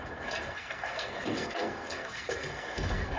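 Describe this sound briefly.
Scattered metallic clicks and knocks from a hydraulic engine hoist and its lifting chain as a Toyota 22RE engine is raised off its unbolted motor mounts.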